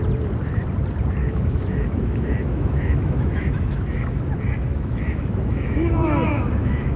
River Odra waterfront, Słubice, Polen - River Odra waterfront facing West, Slubice / Frankfurt (Oder) - echoes and eight rowers
River Odra waterfront facing West, Slubice / Frankfurt (Oder) - echoes and eight rowers. Voices of children echoing over the water surface, sports rowers train in an eight oars with coxswain. [I used the Hi-MD-recorder Sony MZ-NH900 with external microphone Beyerdynamic MCE 82]